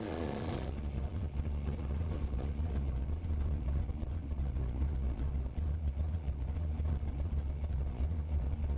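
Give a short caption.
Chevrolet S10 drag-racing truck's engine idling loudly, heard from inside the cab.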